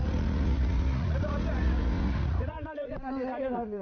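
Motorcycle engine revving close by, its pitch climbing, holding and falling back before it drops away about two and a half seconds in. A voice follows in the last second.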